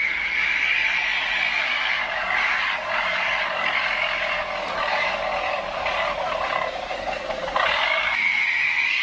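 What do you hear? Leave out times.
Truck engine running hard under load, with people's voices.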